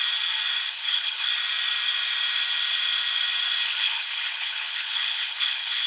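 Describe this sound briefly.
Hollowing tool cutting and scraping inside a cedar blank spinning on a wood lathe, a continuous rough rasping that swells and eases as the cut moves.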